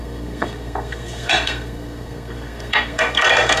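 Disposable plastic piping bag being handled, with its metal decorating tip clicking: one sharp click about one and a half seconds in, then a quick run of crinkles and clicks near the end.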